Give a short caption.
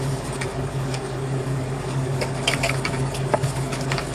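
Wooden rolling pin rolling flour dough flat on a wooden chopping board, giving scattered light taps and clicks, over a steady low hum.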